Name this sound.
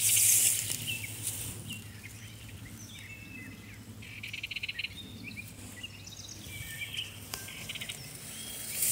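footsteps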